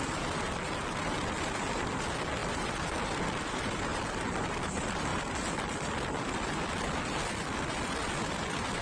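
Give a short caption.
Steady running noise of a moving train heard from on board, with heavy wind buffeting the microphone.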